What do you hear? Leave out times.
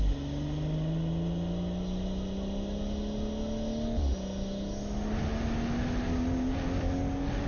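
Big-turbo BMW M240i's turbocharged straight-six under hard acceleration, pulling through the gears.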